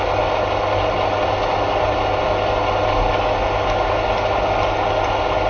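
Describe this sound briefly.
Mini lathe spinning up.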